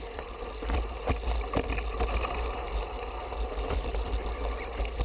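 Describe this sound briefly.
Mountain bike rattling and clattering over a rocky, loose-stone trail, tyres crunching on the stones, with a steady deep wind rumble on the bike-mounted microphone and many small knocks throughout.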